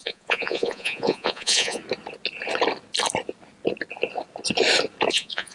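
Close-miked eating of lobster and noodles in a spicy red sauce: irregular wet bites, crunches and chewing.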